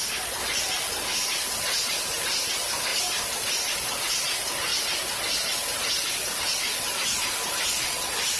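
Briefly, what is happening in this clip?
Soft-pack cigarette packing machine running at full speed: a loud, steady, fast mechanical clatter with a hiss, its rapid even rhythm the machine's packing cycle.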